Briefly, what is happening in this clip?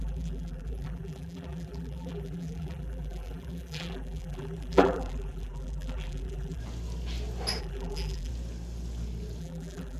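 Eggs frying in hot oil in a nonstick pan: a steady sizzle broken by scattered sharp pops of spitting fat.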